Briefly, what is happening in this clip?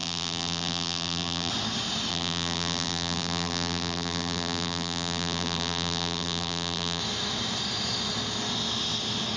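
Claas Lexion 560 combine harvester running under load while harvesting wheat: a steady drone of engine and threshing machinery with a constant hum and a high whine.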